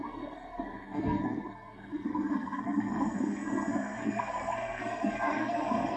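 Motorcycle engine running steadily at low speed under a rushing, watery noise of tyres on the wet road.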